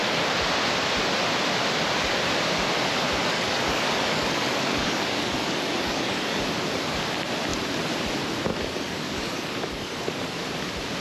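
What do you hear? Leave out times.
White water rushing down a forest stream fed by a karst spring, running very high after heavy rain.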